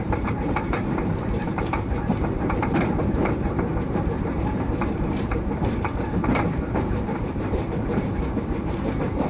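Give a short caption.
Wood-fired 2 ft narrow gauge steam train on the move.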